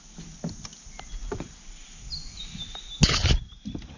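Scattered light knocks of gear being handled between a canoe and a kayak, with one loud bump a little past three seconds in, and a short falling bird chirp about two seconds in.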